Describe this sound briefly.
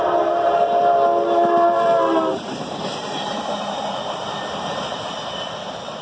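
CSX freight locomotive air horn blowing for a grade crossing.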